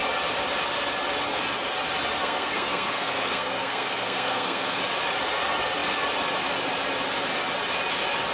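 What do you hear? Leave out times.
Jobsite table saw running steadily while its blade cuts through the pine sacrificial strips and end-grain wenge of a cutting board fed across on a crosscut sled.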